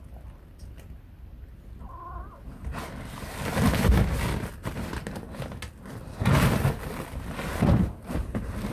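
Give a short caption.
Nylon fabric of a pop-up cat tunnel rustling in several bursts as cats tussle and paw inside and against it. Soft thumps come with it.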